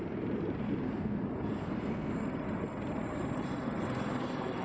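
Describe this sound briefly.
Military helicopters, Romanian Air Force IAR 330 Pumas, flying low overhead: steady rotor and turbine engine noise with a high turbine whine, the low tones sliding in pitch as they pass.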